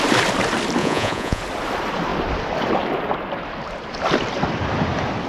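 Sea water washing and sloshing in small waves, with wind buffeting the microphone.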